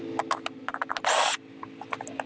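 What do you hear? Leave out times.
Ryobi 18V cordless drill/driver backing Phillips-head screws out of a boat seat's swivel pedestal plate. The motor gives a steady whine.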